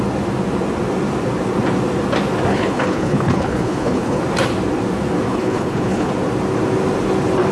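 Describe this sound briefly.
JCB backhoe loader's diesel engine running steadily under load, with sharp knocks from the steel bucket working against the rock.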